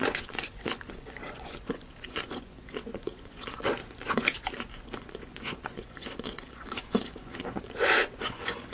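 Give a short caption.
Close-miked mouth sounds of eating wide hand-pulled Shanxi noodles: wet slurping and chewing with many irregular smacks and clicks.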